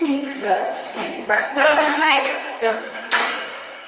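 A woman talking in short bursts; the speech recogniser made out no words.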